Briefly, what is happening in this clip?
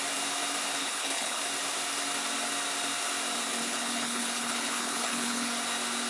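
Tool post grinder running steadily with its grinding wheel spinning: an even motor hum and whine, with a few held tones over a steady hiss.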